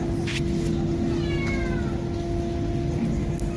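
Cat meowing: three short meows, each falling in pitch, about two seconds apart, over a steady low hum.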